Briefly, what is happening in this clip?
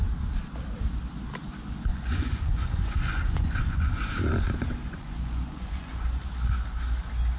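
Outdoor lakeside ambience: a steady low rumble on the microphone, with a few short bird calls and scattered clicks.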